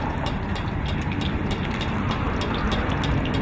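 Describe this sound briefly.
An egg frying in deep hot oil in a wok, sizzling steadily with many small crackles and pops as it crisps.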